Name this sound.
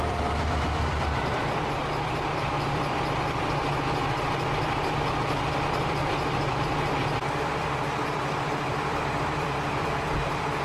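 diesel railcar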